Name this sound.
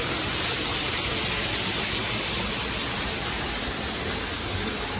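noise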